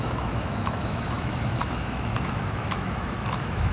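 Horse's hooves clip-clopping on pavement at a walk, about two hoofbeats a second, over a steady low rumble of road traffic and wind on the microphone.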